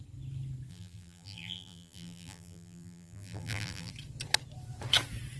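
Sharp clicks and knocks from a baitcasting rod and reel being worked through a cast, clustered in the second half, the loudest two near the end. Under them runs a steady low hum, with a short bird call about one and a half seconds in.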